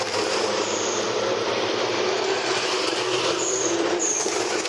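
Motorcycle engines passing at speed on the road, a dense engine noise whose pitch drifts slowly down.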